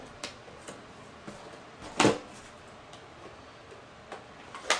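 Toy blister-card packaging of cardboard and plastic being handled as it is opened: scattered light clicks and crinkles, with two louder brief scrapes, one about two seconds in and one near the end.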